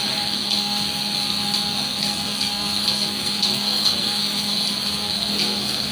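Steady machine hum of reef-tank equipment, with a low tone and a higher tone over a hiss, and a few faint ticks scattered through it.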